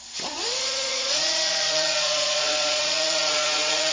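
Small die grinder spinning up with a rising whine about a second in, then running at a steady high-pitched whine with a hiss as it smooths the plastic housing of a MAP sensor where an ear tab was cut off.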